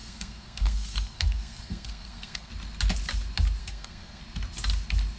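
Typing on a computer keyboard: short bursts of a few keystrokes with pauses between, as numbers are entered into a table.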